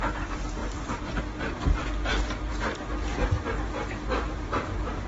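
Dog panting quietly in a steady rhythm, about two to three breaths a second, with a couple of soft low thumps as it moves against the man holding it.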